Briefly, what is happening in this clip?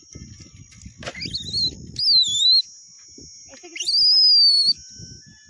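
A hoe scraping and chopping into dry, clumpy soil in two spells.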